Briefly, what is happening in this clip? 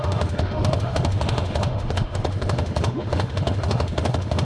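1979 Harley-Davidson's V-twin engine idling loudly and steadily, with people talking over it.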